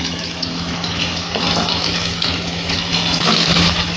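Chopped onion sizzling in hot mustard oil in a kadhai, freshly added, a steady hiss with scattered sharp crackles as a wooden spatula stirs it.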